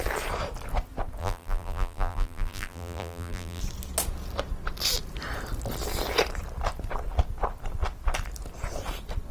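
Close-miked eating: big mouthfuls of chicken biryani rice and tandoori chicken being bitten and chewed, with many short, irregular mouth clicks and wet chewing noises.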